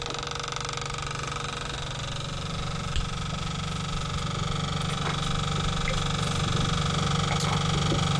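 A small motor running with a steady, even hum, with a few sharp clicks and knocks over it, the loudest about three seconds in.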